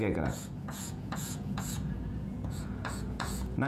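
Chalk scratching on a blackboard in a run of about ten short, quick strokes as a region is hatched with diagonal lines.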